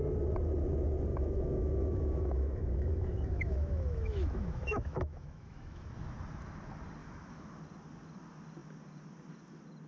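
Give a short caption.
E-bike electric motor whining at a steady pitch under low rumble.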